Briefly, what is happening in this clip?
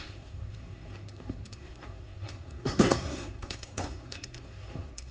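Small metal screws and a hex-bit screwdriver clicking and clinking on the cam module of an Obsession compound bow as the module is reset to shorten the draw length.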